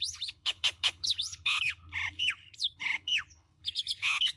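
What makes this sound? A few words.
myna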